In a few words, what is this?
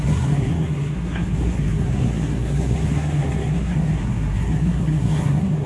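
jeep engine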